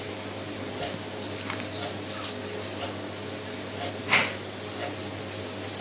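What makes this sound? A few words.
animal chirps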